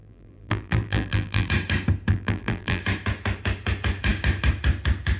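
Rubber mallet tapping quickly and repeatedly on a particle-board furniture panel, about six light blows a second. The tapping starts about half a second in and keeps up for nearly five seconds.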